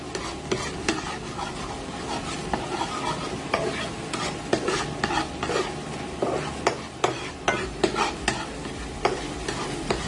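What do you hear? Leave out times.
A metal slotted spatula stirring and scraping a flour-thickened sardine sauce that sizzles in a frying pan.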